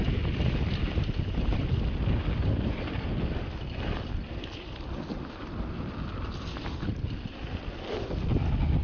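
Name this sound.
wind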